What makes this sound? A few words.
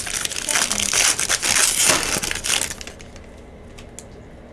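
foil wrapper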